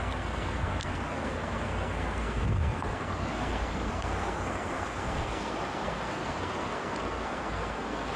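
Steady rush of a fast-flowing stream running over rocks, with two faint clicks, one about half a second in and one near the end.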